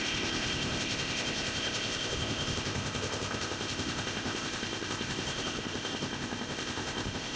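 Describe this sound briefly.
Helicopter turbine engine and rotor running on the ground, heard from inside the open cabin: a steady whine with several high tones over a heavy low rumble.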